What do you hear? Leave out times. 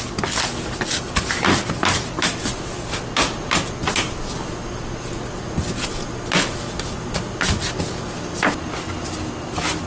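Irregular knocks and clatter of a plastic dough tub and hands against a stainless-steel work bench as a large proofed bread dough is turned out.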